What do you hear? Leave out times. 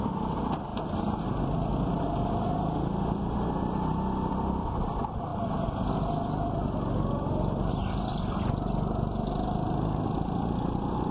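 Indoor rental go-kart engines running hard at racing pace, heard from the driver's seat: the engine note rises and falls again and again in slow sweeps with the throttle.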